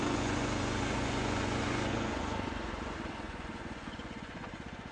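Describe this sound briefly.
Small gas engine of a Woodland Mills portable band sawmill running at full throttle while the head is pushed through a cut.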